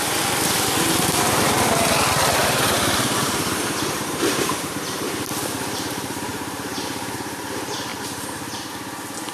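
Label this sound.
vehicle engine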